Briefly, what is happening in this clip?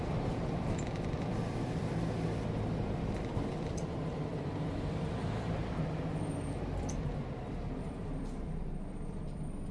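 Scania N94UD double-decker bus's five-cylinder diesel engine running, heard from inside the passenger saloon as a steady low drone over body and road noise.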